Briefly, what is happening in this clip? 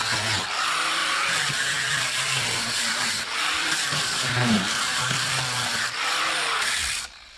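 Makita 5-inch angle grinder fitted with a sanding disc, sanding old paint off timber weatherboards.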